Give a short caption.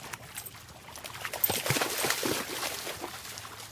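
A dog wading and splashing through a shallow river, water sloshing around its legs in uneven surges over the steady trickle of the flowing river.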